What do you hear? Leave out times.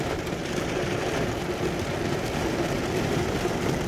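Heavy rain beating steadily on a car's windshield and roof, heard from inside the cabin.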